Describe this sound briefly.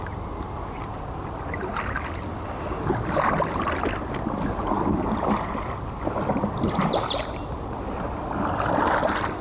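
Inflatable boat being rowed on a river.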